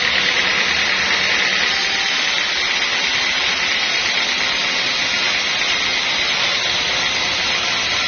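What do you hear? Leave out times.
Band sawmill blade cutting lengthwise through a teak beam, a steady high-pitched sawing hiss over the machine's running motor.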